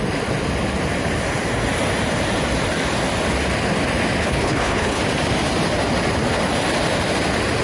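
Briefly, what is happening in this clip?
Ocean surf on a sandy beach.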